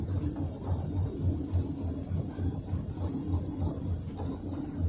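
Cabin noise of a PAZ 32054 bus under way: a low, steady rumble from its ZMZ-5234 V8 petrol engine and road, with faint occasional rattles.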